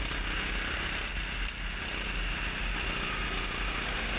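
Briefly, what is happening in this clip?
Onboard sound of a 390cc single-cylinder four-stroke rental kart engine running hard at racing speed.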